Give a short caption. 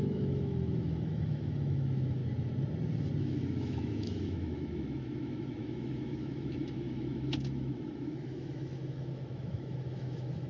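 Lamborghini Urus twin-turbo V8 heard from inside the cabin with road and tyre noise, its note sinking slowly as the car slows.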